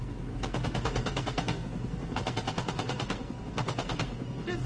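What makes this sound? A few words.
machine gun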